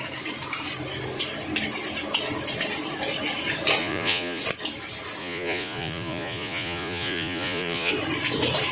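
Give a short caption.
Fried rice sizzling in a hot steel wok while a metal spatula scrapes and clinks against the pan in quick, irregular strokes.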